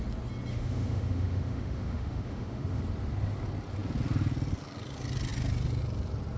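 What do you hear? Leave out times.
A car driving slowly along a street.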